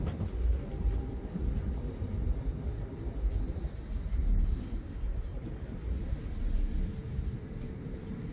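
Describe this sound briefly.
A harbour ferry under way, heard from its open deck.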